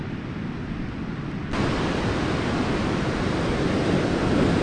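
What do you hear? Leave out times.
Ocean surf breaking, with wind buffeting the microphone, as a steady rushing wash.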